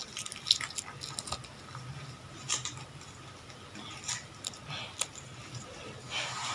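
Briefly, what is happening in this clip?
Stainless steel balloon whisk beating a still-runny dalgona coffee mix (instant coffee, sugar and hot water) in a bowl by hand: faint, irregular wet clicks and taps of the wires against the bowl.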